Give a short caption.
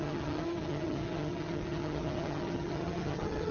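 Lumenier QAV250 quadcopter's 2206 2000kv brushless motors and 5x4.5-inch propellers whining steadily, with a rush of air noise underneath.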